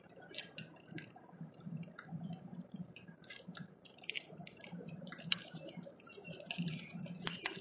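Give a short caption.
Male house finch cracking seeds at a clear plastic window feeder, heard close up: irregular sharp clicks and taps of beak and seed husks.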